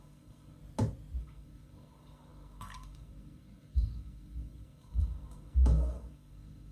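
Metal ladle knocking and scraping against the pot and the glass dish as thick carrot kheer is scooped and poured, a handful of separate knocks, the loudest about six seconds in.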